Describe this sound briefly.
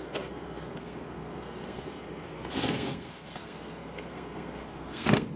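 Three sudden knocks or clatters over a steady low rumble.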